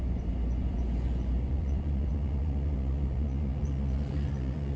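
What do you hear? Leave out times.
Steady low engine and road rumble of a moving vehicle.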